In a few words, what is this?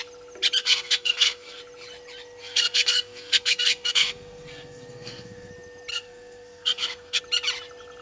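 animal calls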